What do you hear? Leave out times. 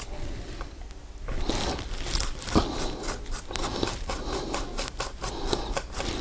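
Stiff paintbrush dabbing and scrubbing over the textured foam stonework of a model viaduct, working in thin filler or paint: a quick, irregular run of short scratchy strokes.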